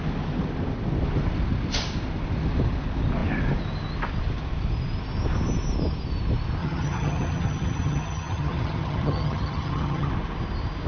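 Heavy truck diesel engine running steadily, with a short burst of hissing air about one and a half seconds in.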